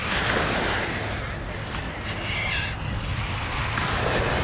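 Lake Michigan waves washing onto the beach, swelling and easing a few times, with wind rumbling on the microphone.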